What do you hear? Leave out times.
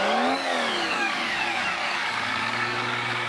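Mercedes-Benz OM603 straight-six turbodiesel with an uprated injection pump and a Holset turbo, idling steadily just after starting.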